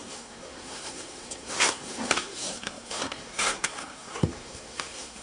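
Braided Dyneema rope and a steel push fid being handled: dry rustling and scraping as the rope tail is pushed through the rope, with a single sharp tap a little past halfway.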